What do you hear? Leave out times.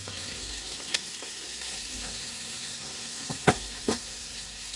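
Diced meat and chopped onion frying in a hot nonstick pan.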